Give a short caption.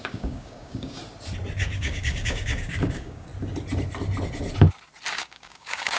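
Hand tool and fingers rubbing and scraping leather hard against a plywood form as it is pressed into shape, in repeated irregular strokes with occasional knocks.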